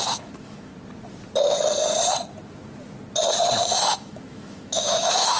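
A mimicry artist's mouth-made imitation of a mechanical sound: four harsh, rasping bursts, each under a second long, repeating about every two seconds.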